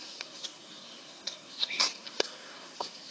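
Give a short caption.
Three sharp cracks of an FX Impact PCP air rifle firing at a rabbit.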